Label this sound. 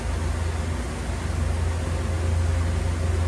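boat engine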